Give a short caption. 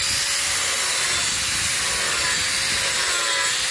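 Angle grinder with a toothed steel wood-rasp disc (Rotarex Black Mamba) carving wood: the motor's whine, its pitch wavering up and down, over the rasping of the disc's teeth tearing through the wood.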